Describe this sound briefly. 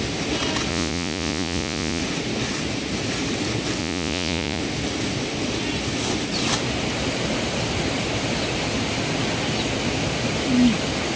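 Steady rustling outdoor noise with no clear source.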